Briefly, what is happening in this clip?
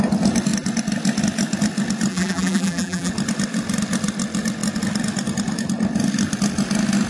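Saito 75cc three-cylinder radial four-stroke engine on a large model aircraft running at low throttle with a rough, uneven beat.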